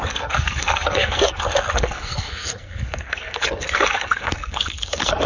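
Large live fish thrashing in a plastic tub of water, with irregular splashing and slapping and a short lull about halfway through.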